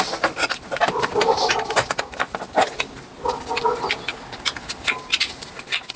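Motorcycle rear drum-brake shoes and their return springs being fitted by hand onto the brake panel: repeated metallic clicks and clacks, with short squeaks about a second in and again about three seconds in.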